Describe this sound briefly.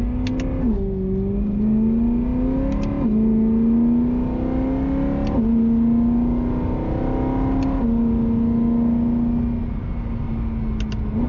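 BMW E92 M3's V8 engine driven gently through the gears.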